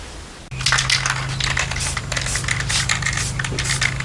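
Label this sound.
metal parts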